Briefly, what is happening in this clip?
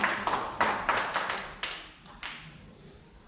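Table tennis rally.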